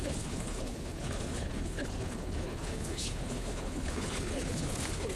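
Steady low rumble of a moving bus heard from inside the passenger cabin, engine and road noise, with faint voices underneath and a brief high hiss about three seconds in.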